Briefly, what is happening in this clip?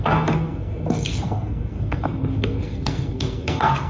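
A spoon stirring thick mayonnaise-and-ketchup sauce in a plastic bowl.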